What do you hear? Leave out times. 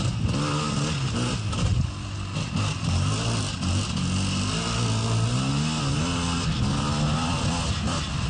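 Gas Gas EC 250 two-stroke enduro motorcycle ridden over a dirt trail, its engine revving up and down without pause as the throttle is worked.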